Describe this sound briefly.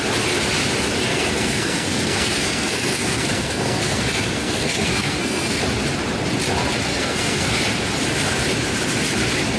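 Covered goods wagons (BCNHL type) of a freight train rolling past close by: a steady, loud rumble with the clatter of wheels over the rail joints.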